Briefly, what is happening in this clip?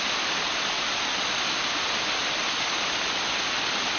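Steady, even rushing of running water, with no separate sounds standing out.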